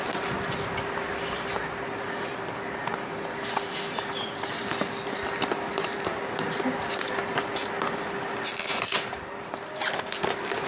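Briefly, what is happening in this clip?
Plastic shrink-wrap being cut and torn off a phone box, crinkling and rustling in short bursts among light clicks of the cardboard box being handled.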